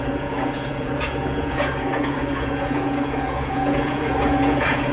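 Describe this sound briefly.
Tümosan tractor's diesel engine running steadily under load, heard from inside the cab, with a light, fast mechanical clatter from the Karataş square baler it is pulling.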